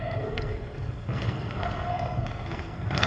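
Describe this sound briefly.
Live inline hockey game sound in an echoing sports hall: repeated sharp clacks of sticks and puck on the wooden floor, mixed with indistinct shouts from players and onlookers.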